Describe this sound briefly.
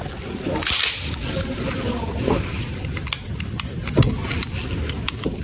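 Colt Commander 1911 pistol being worked by hand: scattered sharp metallic clicks from its mechanism.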